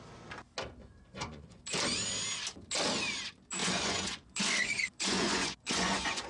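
Cordless driver run in about six short trigger bursts, backing out the screws of a car's under-dash heater box cover. A few small clicks come before the bursts.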